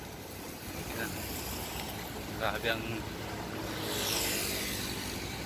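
Road traffic running steadily beside a multi-lane road, with one vehicle passing close by in the last couple of seconds.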